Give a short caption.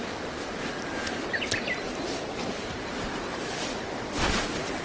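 Swift river water rushing steadily over shallow riffles.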